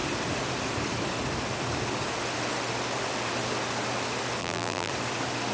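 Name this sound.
rain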